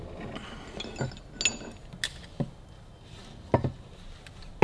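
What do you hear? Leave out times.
Hand tools and metal parts clinking and knocking at irregular intervals as screws are fitted and tightened on the cases of a Harley-Davidson WLC 45 engine.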